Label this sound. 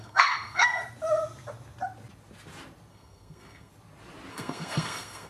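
puppy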